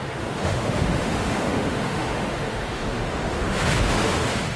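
Waves and rushing water in a steady wash, with a louder wave crashing against an eroding mud bank about four seconds in.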